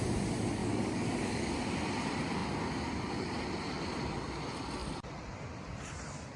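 Steady rush of floodwater flowing over a road, with a car splashing through the water and fading as it drives away. About three quarters of the way through the sound cuts off suddenly to a quieter, thinner rush of water.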